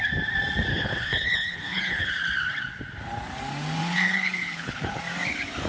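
Tyres of a Mercedes-Benz C200 Kompressor estate squealing as the car drifts in tight circles on concrete, over the car's engine running hard. A loud, wavering squeal holds for about three seconds, then breaks into shorter squeals.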